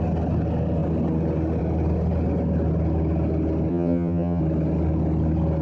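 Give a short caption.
Small aircraft's engine running steadily, heard from on board: a loud, even hum with several steady low tones.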